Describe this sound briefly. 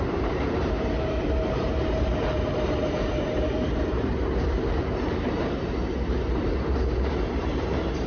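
Subway train pulling out.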